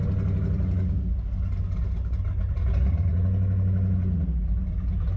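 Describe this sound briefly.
A 427 big-block V8 in a custom 1949 GMC cab-over truck running.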